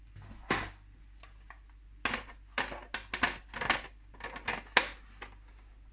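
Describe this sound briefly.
Hard plastic parts of a Playmobil camper van clicking, tapping and rattling as the toy is handled and pieces are fitted. The clicks come in short, irregular clusters with quiet gaps between them.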